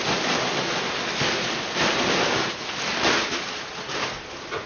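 Thin clear plastic bag crinkling and rustling as a jacket is pulled out of it and handled, in irregular swells that fade toward the end.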